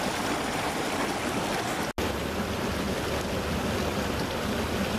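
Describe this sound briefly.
Steady rushing of running water.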